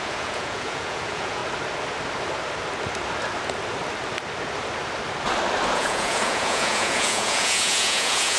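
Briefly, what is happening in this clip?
Steady rush of running brook water, its level jumping up or down abruptly a few times.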